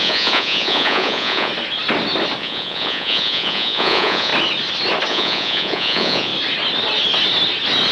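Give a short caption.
Many caged farmed mink squealing and chattering all at once, a dense, continuous chorus, with short rattles of the wire-mesh cages being opened.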